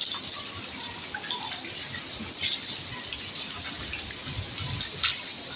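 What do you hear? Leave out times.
Rain falling, with water dripping and splashing in many short, irregular drops over a steady hiss.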